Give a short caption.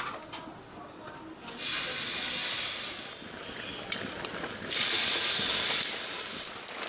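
Batter-coated pineapple pieces deep-frying in hot oil in a wok, a dense sizzle full of crackles and pops.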